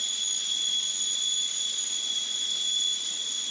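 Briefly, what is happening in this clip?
Steady, shrill insect chorus droning without a break.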